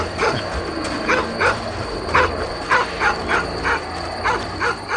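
Dog barking over and over, short barks about two or three a second.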